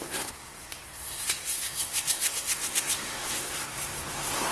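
Stiff bristle brush scrubbing grit out of a three-jaw lathe chuck part wet with kerosene: quick scratchy strokes, about three a second, coming faster in the second half.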